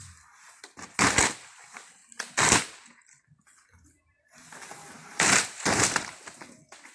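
Thin plywood sheets thrown down onto a pile of plywood, landing with about four sharp slaps and a rattle of loose sheets between them.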